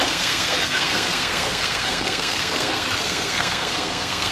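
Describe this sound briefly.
Sliced onions sizzling in hot oil in a large aluminium pot, stirred with a ladle.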